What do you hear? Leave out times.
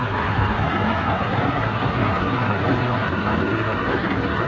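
Scania R620 truck with a truck-mounted Bruks wood chipper running and chipping branches, its engine note shifting under load.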